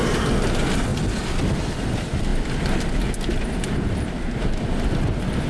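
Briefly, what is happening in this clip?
Strong gusty wind buffeting the microphone: a dense, rumbling rush that swells and dips from moment to moment.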